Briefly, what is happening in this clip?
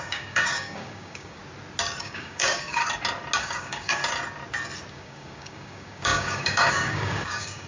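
Long metal ladle clinking and scraping against a stainless steel pot, again and again, as boiled pumpkin chunks are scooped out; each clink rings briefly.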